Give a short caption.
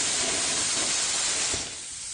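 Plasma cutter cutting steel sheet.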